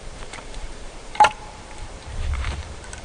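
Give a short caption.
Split firewood pieces knocking together as an armload is gathered, in scattered sharp wooden clacks, over footsteps crunching in snow.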